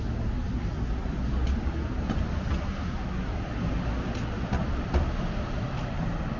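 City street ambience: a steady low rumble of traffic, with scattered small clicks and knocks.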